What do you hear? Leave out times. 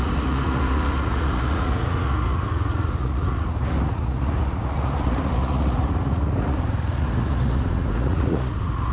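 Single-cylinder engine of a Honda Twister 250F motorcycle running steadily at road speed, under wind and road noise.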